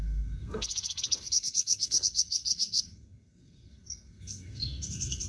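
A flamboyan songbird singing a fast run of about a dozen sharp, evenly repeated high notes, about seven a second. After a short pause and a few single notes, a second rapid run begins near the end.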